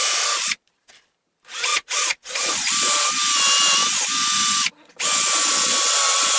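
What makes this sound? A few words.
cordless drill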